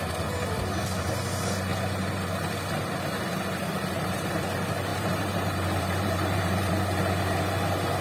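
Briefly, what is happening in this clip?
Rice combine harvester's engine running steadily with a constant low hum as the machine works along the field.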